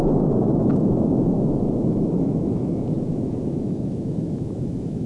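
Low rumble of a large cipolla firecracker's blast echoing back from the surrounding pine forest, fading steadily.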